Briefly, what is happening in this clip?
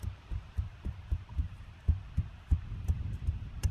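Steel bar driven repeatedly into the dirt beside a wooden post, tamping the backfill around it.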